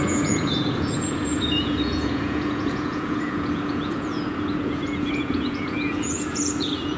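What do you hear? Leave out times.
Outdoor background noise with a faint steady low hum, and small birds giving scattered short chirps and calls.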